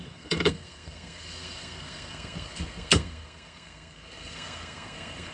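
Clicks and knocks of a Maruti Suzuki 800 steering wheel being fitted by hand onto its steering column: a few short clicks in the first second, then a single sharp knock about three seconds in, over steady background noise.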